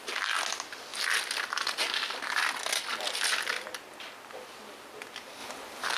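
Irregular crinkly rustling and crunching as people shift and handle things at the podium microphone, in several bursts, quieter for a couple of seconds, then again near the end.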